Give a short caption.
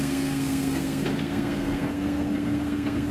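Komatsu PC130F-7 crawler excavator's diesel engine running steadily, its pitch shifting slightly, while the steel tracks clank as the machine travels and turns.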